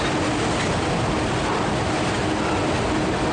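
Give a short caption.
Empty autorack freight cars of a CSX train rolling past, their steel wheels on the rails making a steady, even noise.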